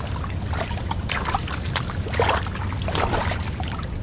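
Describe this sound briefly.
Hands and legs splashing and sloshing in shallow muddy water while groping through the mud for fish.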